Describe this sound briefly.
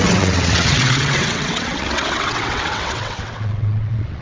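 Twin-engine piston warbird flying low passes.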